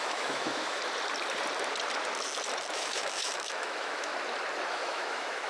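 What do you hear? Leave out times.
Steady rush of flowing river water.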